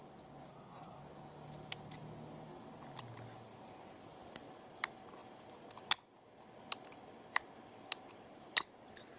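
Hand-squeezed PVC pipe cutter biting through a plastic sprinkler riser, a series of sharp clicks that come more regularly in the second half, roughly every two-thirds of a second, as one riser section is cut off.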